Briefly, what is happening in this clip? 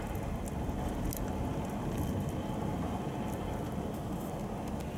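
Steady low rumble of vehicle engine and tyre noise on a snow-covered road, with a few faint ticks.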